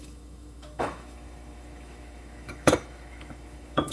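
A spoon knocking against a dish of melted chocolate: two short clinks, the louder near the end.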